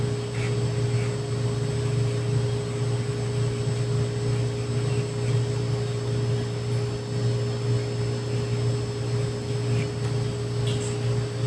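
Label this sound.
hum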